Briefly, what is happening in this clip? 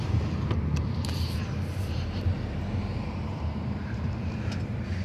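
Inside a moving car.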